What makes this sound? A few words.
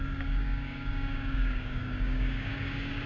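snowmobile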